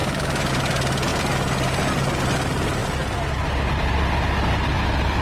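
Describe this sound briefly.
Tour helicopter's turbine engine and rotor running steadily.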